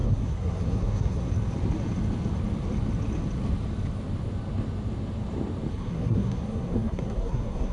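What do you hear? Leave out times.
Boeing 737-800 jet noise.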